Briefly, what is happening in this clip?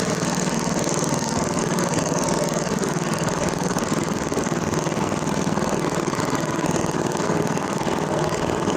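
Poulan riding lawn mower's engine running steadily at high throttle as it drives through shallow floodwater.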